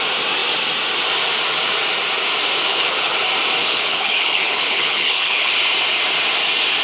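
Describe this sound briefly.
Airliner jet engines at taxi power.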